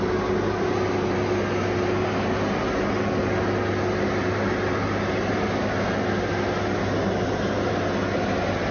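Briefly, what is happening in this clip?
Shantui bulldozer's diesel engine running with a steady note.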